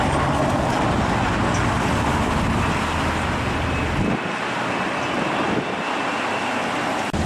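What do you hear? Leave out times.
Street traffic noise: a steady wash of passing vehicles with a low engine rumble.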